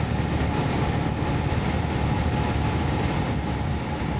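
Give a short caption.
Light high-wing airplane's piston engine and propeller running steadily, heard from inside the cabin as the plane comes in low over the runway to land.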